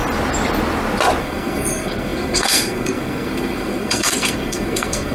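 Sharp clicks and light knocks of an iPad Pro's detached glass display panel being handled and lifted off the tablet frame: four separate taps, the loudest about two and a half seconds in, the last a quick double.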